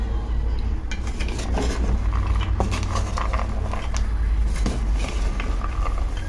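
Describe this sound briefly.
Raw peanuts being stirred and turned in a hot pan with a wooden spoon, the nuts rattling and scraping against the pan in uneven bursts of clicks. A steady low rumble runs underneath.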